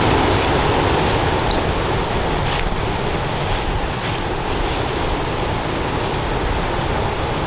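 Steady rush of a nearby mountain stream and waterfall. Over it come irregular sharp, light crunches of hiking boots stepping through dry fallen leaves, the loudest about three seconds in.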